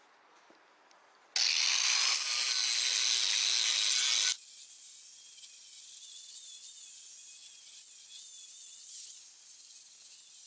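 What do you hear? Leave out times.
Electric angle grinder with a flap disc grinding rust off cast-iron brake rotors.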